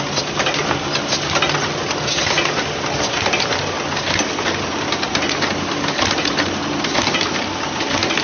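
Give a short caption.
Brehmer 381/3 thread book-sewing machine running, a fast, steady metallic clatter of clicks over a low hum from its drive.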